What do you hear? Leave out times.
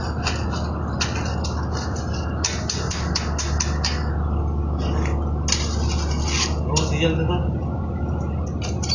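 Stick (SMAW) welding arc crackling irregularly on a P91 alloy-steel pipe joint, over a steady low hum.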